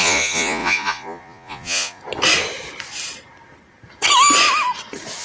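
Breathy bursts of stifled laughter from a person, with a short high wavering voiced squeal about four seconds in.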